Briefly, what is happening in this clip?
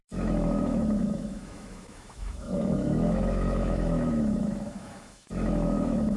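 A caiman growling.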